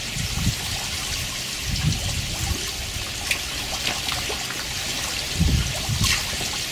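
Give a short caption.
Water trickling steadily into a waterhole.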